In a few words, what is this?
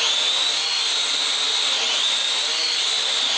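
quadcopter motors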